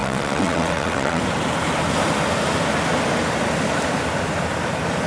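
Steady wind noise on the microphone mixed with the wash of small waves on the sea, an even rumble with no distinct events.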